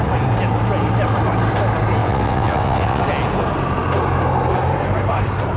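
A car engine running with a steady low hum, faint indistinct voices underneath.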